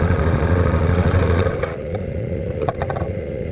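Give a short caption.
KTM motorcycle engine running at low speed as the bike rolls slowly over a gravel track, with a steady low engine note.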